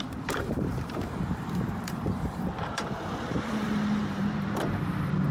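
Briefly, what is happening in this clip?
Aluminium horse trailer's door latch and hinged metal bar being worked by hand.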